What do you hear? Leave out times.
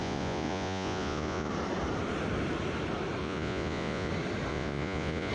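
Steady wind noise on the microphone, over surf washing on the beach.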